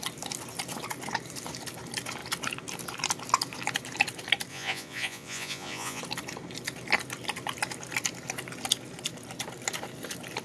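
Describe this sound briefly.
Dog eating wet chicken-and-rice mush from a bowl: steady wet chewing and smacking with many irregular clicks and crunches.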